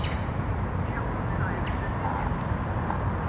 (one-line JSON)
{"title": "night bird sounds in park, Helsinki", "date": "2011-06-12 00:40:00", "description": "recorded during the emporal soundings workshop, Helsinki", "latitude": "60.18", "longitude": "24.91", "timezone": "Europe/Helsinki"}